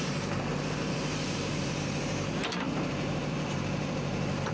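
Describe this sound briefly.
Diesel engine of a JCB 3DX backhoe loader running steadily at a working throttle.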